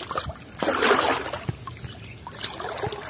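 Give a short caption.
Pond water sloshing and splashing as a cast net holding fish is pulled out onto a muddy bank, with water trickling off the net.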